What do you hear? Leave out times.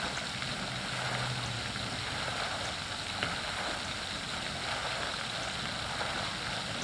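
Steady rushing hiss of the pond's spray fountain.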